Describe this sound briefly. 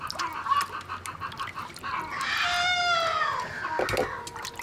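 Hands swishing and handling barracuda pieces in a metal bowl of water.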